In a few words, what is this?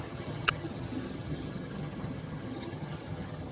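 outdoor ambience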